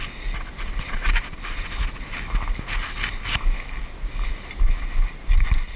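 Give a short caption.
Wind buffeting an action camera's microphone in uneven gusts, with a few knocks and rustles from handling the camera.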